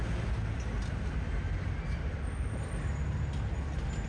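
Road traffic: a steady low rumble of buses and cars running, with a few faint clicks.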